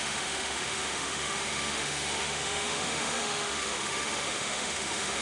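Engine of a karakat all-terrain vehicle running steadily under way, at an even pitch.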